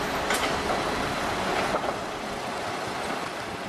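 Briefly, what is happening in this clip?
Diesel engine of a city route bus running steadily as the bus drives off and pulls away, with a steady low hum and a few light clicks.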